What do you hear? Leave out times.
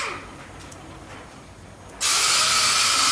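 A pneumatic tool running with a steady hiss.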